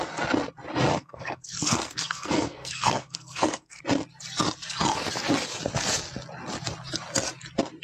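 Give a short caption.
Slushy ice being chewed close to the microphone: a dense, continuous run of crisp, irregular crunches.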